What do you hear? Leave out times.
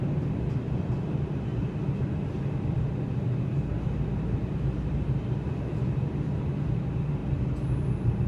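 R142 subway car running at speed through the tunnel: a steady rumble of wheels on rail and running gear heard from inside the car.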